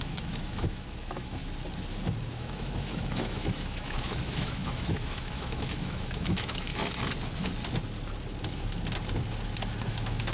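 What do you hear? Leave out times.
Inside a car creeping over a rough, wet dirt road: a steady low engine and road rumble, with scattered sharp ticks and knocks, and rain falling on the car.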